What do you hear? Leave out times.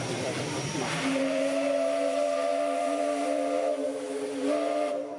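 Whistle of steam locomotive 555.3008 blowing one long blast of several tones sounding together.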